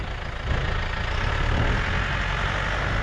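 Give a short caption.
Case IH Farmall 75C tractor engine running while its front loader handles the felled tree, with a few short knocks.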